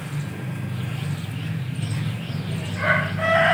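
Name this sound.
rooster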